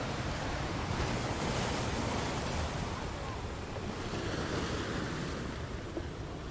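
Small waves breaking and washing up a sandy beach: a steady rush of surf that swells and eases, with a low rumble of wind underneath.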